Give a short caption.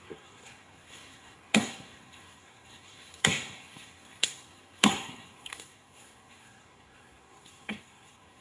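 Axe chopping into a fallen log.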